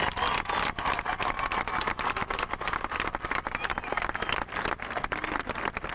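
Audience applauding, many hands clapping at once; the clapping dies away at the very end.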